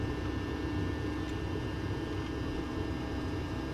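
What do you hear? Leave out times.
Steady workshop machinery hum with several held tones.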